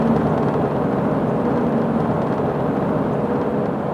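Steady road and engine noise of a car driving along, heard from inside the cabin, with a faint low hum.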